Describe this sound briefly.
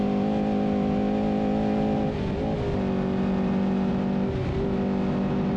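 Engine of a 1000-plus-horsepower all-wheel-drive trophy truck heard from inside the cab, revving up and down.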